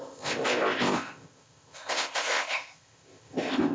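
A kitchen drawer being opened and shut while a fork is taken out: three short rustling, scraping sounds with quiet gaps between them.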